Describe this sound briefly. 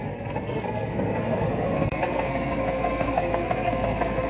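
Heavy earthmoving machine's diesel engine running steadily with a constant high whine.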